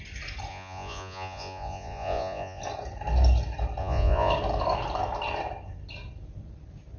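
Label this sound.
water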